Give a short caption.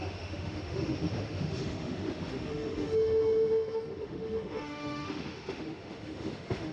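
Passenger train running at speed, heard from an open coach doorway: a steady rumble with a fast clickety-clack of wheels over rail joints.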